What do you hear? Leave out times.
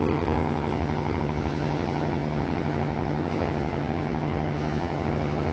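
BRRI-model paddy thresher running steadily, a continuous mechanical drone from its drive and spinning threshing drum.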